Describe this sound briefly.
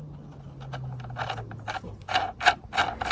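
Light metallic clicks of a steel nut being handled and turned by hand on the freshly repaired thread of a crankshaft end.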